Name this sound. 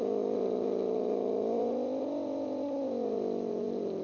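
cat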